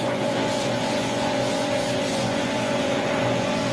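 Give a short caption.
Pressure washer running, a steady motor-pump hum under the loud hiss of the water jet spraying an air-conditioner outdoor unit.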